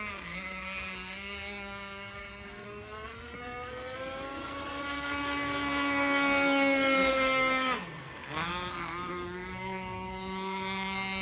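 Gasoline-engined RC speed boat running at speed on the water. It grows louder over several seconds, and the engine note drops sharply and climbs back twice: just after the start and at about eight seconds.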